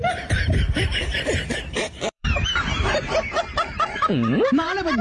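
Snickering laughter, a fast run of short rising-and-falling notes through the second half, with bigger pitch swoops near the end.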